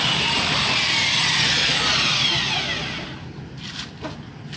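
Electric rotary car polisher running, then switched off: about half a second in its whine starts falling in pitch as the motor spins down, fading out over about two seconds. A few light knocks follow near the end.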